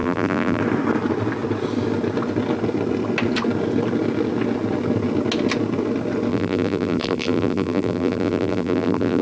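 Steady running hum of a homemade gasoline-vapour burner rig feeding its flame. Four times through it comes a quick pair of sharp clicks.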